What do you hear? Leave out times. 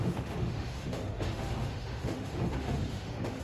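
Antique stationary gas engines running together, a steady dense mechanical clatter over a low rumble.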